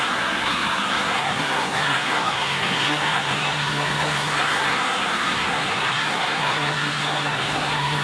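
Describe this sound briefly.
Dodge Ram 2500 pickup doing a burnout.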